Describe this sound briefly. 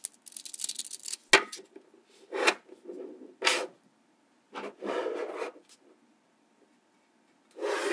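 Small magnetic balls rasping and clattering against one another as sheets of them are pressed and folded together by hand, in short separate bursts with sharp clicks between as balls snap into place.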